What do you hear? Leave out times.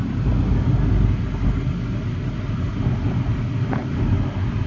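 Car cabin noise while driving: a steady low rumble of engine and tyres, heard from inside the car.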